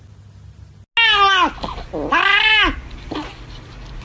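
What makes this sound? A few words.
cat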